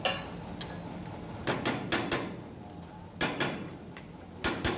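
A hammer striking a steel plate clamped in a bench vise: a couple of light knocks, then about eight sharp blows in quick groups of four, two and two.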